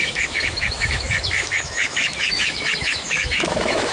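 A small bird chirping faintly and repeatedly, about five short high chirps a second. A brief knock or rustle sounds near the end.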